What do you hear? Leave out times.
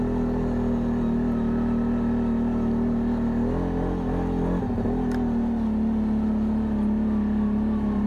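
CFMoto CForce 1000 ATV's V-twin engine running under steady part throttle with small rises and dips in revs.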